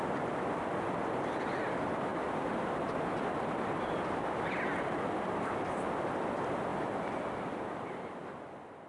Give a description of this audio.
Early morning winter atmosphere on Karol's bridge: distant birds and blended noise. Recorded with Soundman OKM on ZoomH2n